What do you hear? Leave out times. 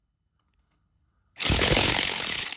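Impact wrench hammering lug nuts loose on a steel car wheel.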